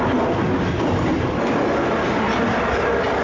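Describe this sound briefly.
Carriage of an ER2K electric multiple unit running along the track, heard from inside: a loud, steady rumble with an even hum and a few sharp knocks.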